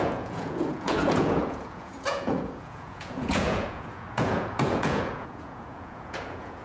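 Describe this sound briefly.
Irregular knocks, thumps and clatter of a drift car's body panels being handled and fitted back on, along with a car door being opened and shut.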